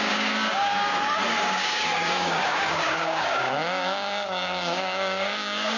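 Rally hatchback's engine revving hard through a hairpin, with tyres squealing and skidding. The revs drop briefly about three and a half seconds in, then climb again.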